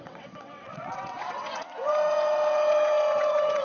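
Crowd of students yelling, then one loud, high-pitched scream starting about halfway in. It is held at a steady pitch for about two seconds and cuts off just before the end.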